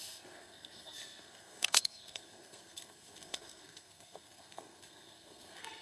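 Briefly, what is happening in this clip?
Horse hoofbeats on arena footing: irregular soft knocks, with faint voices behind them.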